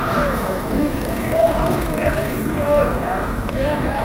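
Several passers-by talking at once over the low hum of a busy city street, heard in binaural stereo; a single sharp click comes shortly before the end.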